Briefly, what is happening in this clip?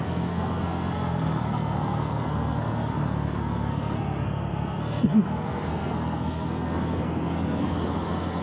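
Scooter riding along, heard from a handlebar-mounted camera: a steady engine hum mixed with wind and road noise.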